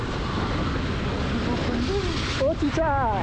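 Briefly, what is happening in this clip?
Wind buffeting the microphone.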